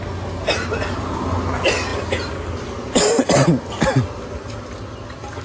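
A person coughing several times, the loudest harsh coughs coming between about three and four seconds in.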